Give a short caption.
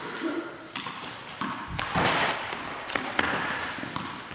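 Irregular thuds and taps of footsteps on a tiled floor, echoing in a large, empty hall.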